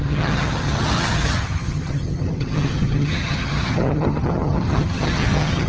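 Wind noise on a skier's camera microphone, with the hiss of skis on groomed snow swelling and fading with each turn every second or two.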